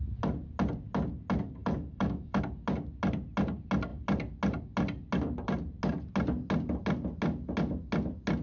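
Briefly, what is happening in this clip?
Steel hammer striking a nail in a pine 2x4 again and again, driving it back through the board to knock it out.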